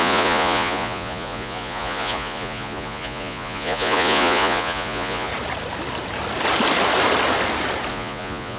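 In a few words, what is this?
water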